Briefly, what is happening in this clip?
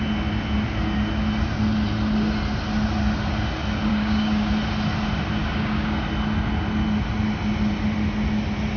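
Freight train passing with its diesel locomotives, a steady low engine drone over the heavy rumble of the train rolling on the rails.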